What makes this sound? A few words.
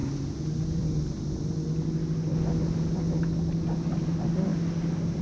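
motorboat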